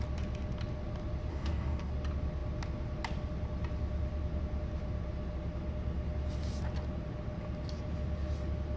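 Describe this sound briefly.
Steady low hum with a constant whine from a running Da Vinci Super 3D printer's fans and motors during a print. Scattered light plastic clicks come from a printed face-shield frame and its clear visor being handled.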